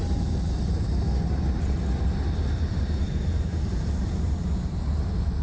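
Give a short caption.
BNSF GE diesel-electric freight locomotives running past at close range: a loud, deep engine rumble with wheel and rail noise.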